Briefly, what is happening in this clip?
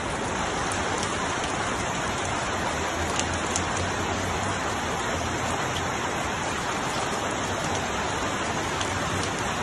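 Steady rain falling, an even hiss with a few sharper drop ticks here and there.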